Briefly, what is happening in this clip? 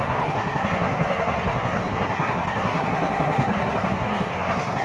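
Passenger train running at speed, heard from an open coach window: a steady, unbroken rumble of wheels on the rails mixed with rushing air.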